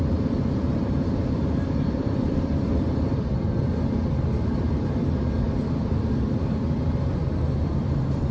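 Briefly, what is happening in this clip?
Interior cabin noise of a Mercedes-Benz Citaro G facelift articulated bus cruising at road speed: a steady engine drone and road noise, with a faint high whine that rises and falls a few times.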